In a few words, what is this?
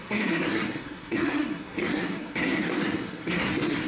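drums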